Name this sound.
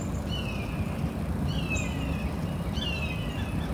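songbird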